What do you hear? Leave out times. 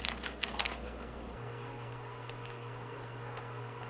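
Light clicks and soft taps of cooked jeon being lifted off a stainless wire rack and laid on a parchment-lined platter, over a steady low hum.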